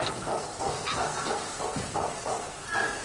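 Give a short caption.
Oil sizzling steadily in a wok as chicken-filled rice-flour kalmas deep-fry, with irregular clinks and scrapes of a metal slotted spoon lifting pieces onto a steel tray.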